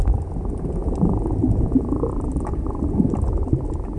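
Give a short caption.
Muffled underwater rumble and gurgling of water moving around a handheld action camera.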